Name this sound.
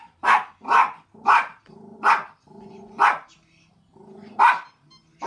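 dog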